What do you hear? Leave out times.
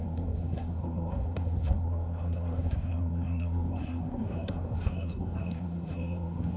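Footsteps on a hiking trail over a steady low rumble.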